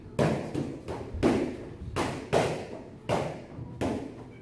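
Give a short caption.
Feet stepping and landing on a boxing ring's canvas floor during shadowboxing footwork.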